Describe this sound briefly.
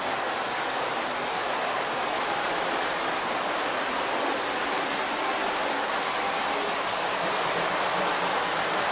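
Postwar Lionel O-gauge trains, led by Alco F-A2 diesel units, running on three-rail tubular track. The wheels and motors make a steady rushing rumble.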